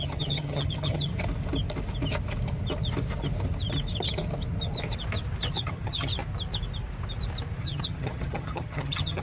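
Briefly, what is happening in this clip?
A brood of newly hatched chicks peeping continuously, many short high chirps overlapping one another, over a steady low hum.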